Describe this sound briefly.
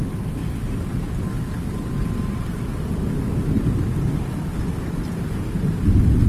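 Thunder rumbling low under steady light rain falling on pond water.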